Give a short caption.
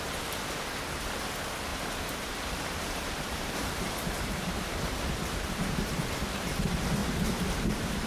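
Steady rain falling.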